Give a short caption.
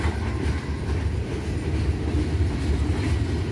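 CSX freight train of covered hopper cars rolling past close by: a steady low rumble of wheels on the rails with occasional faint clicks.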